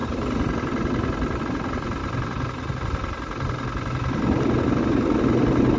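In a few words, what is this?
road traffic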